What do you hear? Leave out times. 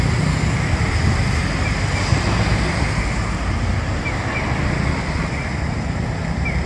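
City street traffic: cars passing on the road.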